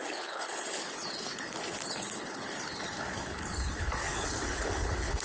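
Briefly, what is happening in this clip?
Bicycle rolling along a dirt path: a steady noise of tyres and riding, with a few sharp clicks and rattles.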